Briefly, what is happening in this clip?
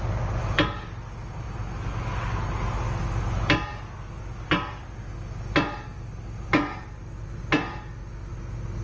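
Hammer blows on a steel pin being driven in to mount an excavator thumb.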